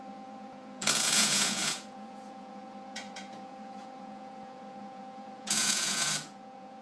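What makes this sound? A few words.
arc welder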